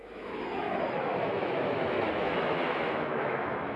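Turbine engine of a model jet passing in a low flyby: a loud rushing whine that swells in over the first second, its pitch falling as the aircraft goes by.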